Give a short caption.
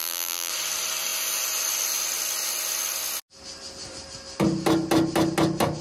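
Bodywork on a Volkswagen T3 van's sheet-metal panels: scattered knocks and taps.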